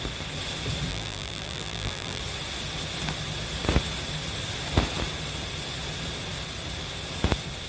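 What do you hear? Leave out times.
Car cabin on a wet expressway in heavy rain: a steady low rumble of road and engine with a hiss of rain and tyre spray.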